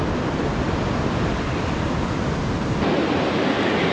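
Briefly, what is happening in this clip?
Surf breaking and washing up a beach, with wind on the microphone; the level jumps abruptly several times.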